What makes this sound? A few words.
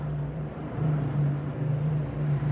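aircraft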